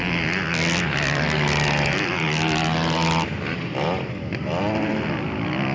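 Motocross dirt bike engines revving hard, the pitch rising and falling with the throttle as the bikes take a jump. The sound cuts abruptly about three seconds in to another bike revving.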